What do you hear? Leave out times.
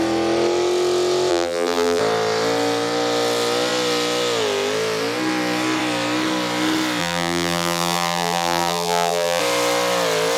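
Small-block V8 of a modified pulling tractor running hard under load as it drags the weight-transfer sled.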